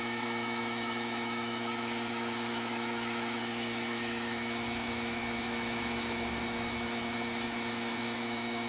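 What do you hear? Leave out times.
Vacuum pump of a homemade vacuum-forming rig running steadily, holding the heated plastic sheet drawn down over the mould. It is a constant hum with several fixed tones and no change in level.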